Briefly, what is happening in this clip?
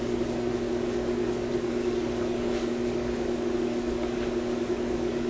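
Steady electrical hum, a few low steady tones with an even hiss over them.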